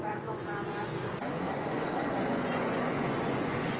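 Street traffic noise: the rush of vehicles going by, swelling louder from about a third of the way in, as a passing vehicle comes close, and easing a little near the end. Faint voices are heard in the first second.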